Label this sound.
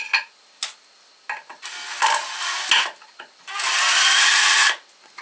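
metalworking tools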